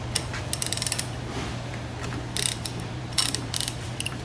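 Hand ratchet wrench clicking in several short runs of rapid clicks while loosening the flange bolts of a screw compressor's discharge stop valve, with a steady low hum behind it.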